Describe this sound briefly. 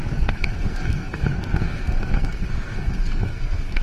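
Mountain bike rolling on a dirt singletrack: a steady low rumble of tyres and wind on the microphone, with frequent small rattles and clicks from the bike over bumps.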